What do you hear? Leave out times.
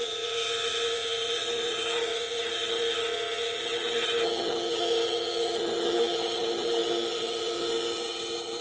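AC TIG welding arc from a Lincoln Invertec V205-T welder running on aluminum plate, a steady, even buzz set by the welder's 120 hertz AC frequency.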